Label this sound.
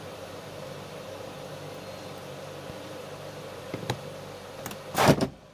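vacuum former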